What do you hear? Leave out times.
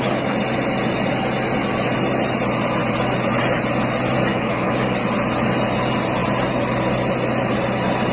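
Diesel engine of a JCB 3DX backhoe loader running steadily under load while the backhoe digs soil.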